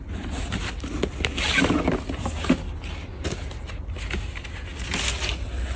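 Cardboard LP album jacket and paper sleeve rustling and scraping in the hands, with the vinyl record slid out of its jacket, in irregular handling noises.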